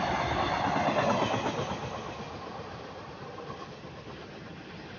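Indian Railways goods train's tail end rolling past on the rails, the wheels and wagons loud for about the first two seconds. The noise then fades steadily as the train moves away.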